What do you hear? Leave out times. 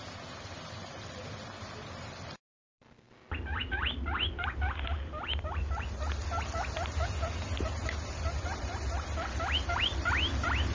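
Curry boiling hard in an aluminium kadai, a steady bubbling hiss.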